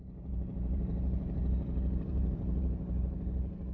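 A steady, loud low rumble with a droning hum, fading in at the start.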